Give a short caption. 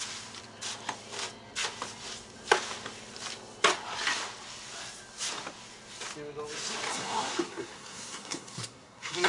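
Garden fork working a wet clay-and-straw cob mix in a wheelbarrow: irregular scraping and rustling of straw and clay, with sharp knocks of the fork against the barrow.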